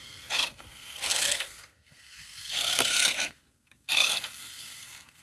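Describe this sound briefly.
Toy RC cars' small electric motors and plastic gearboxes whirring in repeated short bursts as the wheels spin in the sand.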